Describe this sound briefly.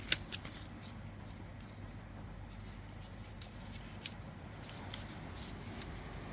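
Plastic packaging and a phone being handled.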